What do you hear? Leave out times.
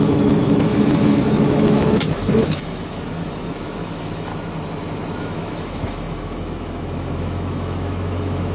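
Peterbilt 379 semi truck's diesel engine running with a steady low drone.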